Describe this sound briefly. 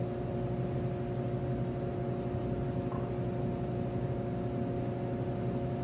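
A steady machine hum with a few fixed tones over a noisy rush.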